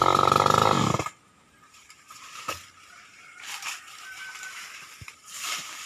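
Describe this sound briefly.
A Stihl 070 two-stroke chainsaw running steadily.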